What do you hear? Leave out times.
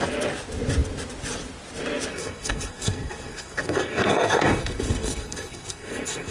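Workshop handling noise: an aluminium oil pump housing and metal parts clink and knock on a steel workbench, with a few stretches of rubbing as the housing is wiped with a rag.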